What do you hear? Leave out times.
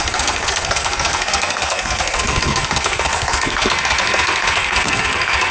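Slavia D8 8 hp single-cylinder stationary diesel engine running steadily, a rapid, even knocking of its firing strokes.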